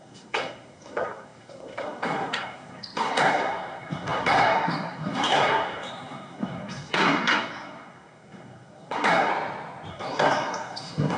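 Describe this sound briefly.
A squash rally.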